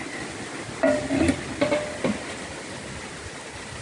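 A few faint, brief voice sounds about a second in, then a quiet outdoor background.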